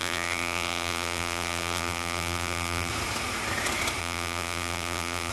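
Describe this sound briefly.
Water boiling hard in a small saucepan, a steady bubbling hiss.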